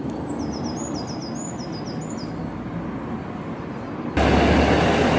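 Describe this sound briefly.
Outdoor ambience: birds chirp and trill repeatedly over a steady background hum of distant traffic.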